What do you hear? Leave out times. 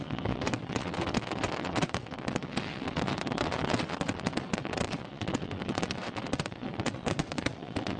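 An aerial fireworks display.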